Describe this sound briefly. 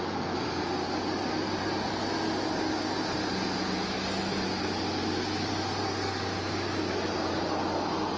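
Farm tractor's diesel engine running steadily under load while its rear rotary tiller churns mud and water in a flooded paddy field.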